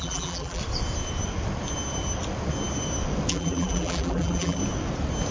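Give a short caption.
Eating sounds: chewing and scattered small clicks of chopsticks and a plastic spoon against a foam food box, over a steady pulsing chirp of insects.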